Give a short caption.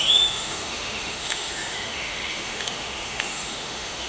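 Wild birds singing and calling, short chirps and trills scattered throughout.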